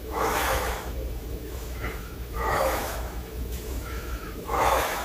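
A man's faint, sharp exhales, three of them about two seconds apart, one with each crunch as he curls his upper body up.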